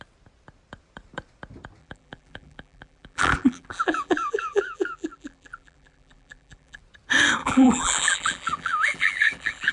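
Large dog howling with its head thrown back, a wavering, yodel-like warble that rises and falls. There are two long bouts, the first about three seconds in and the second about seven seconds in, each opening with a loud sudden burst. Before them there is a stretch of faint regular ticking at about five a second.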